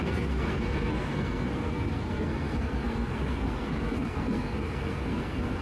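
Class 390 Pendolino electric train rumbling past on the rails and moving away, the noise fading steadily as its rear cab recedes.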